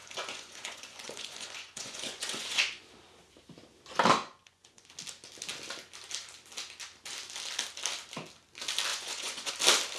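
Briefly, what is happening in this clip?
Crinkly packaging of a pair of seamed tights being handled and opened and the tights pulled out.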